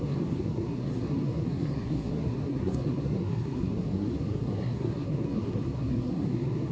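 Steady low rumble of an airliner's cabin noise, its jet engines and the rushing airflow heard from a window seat during the landing approach.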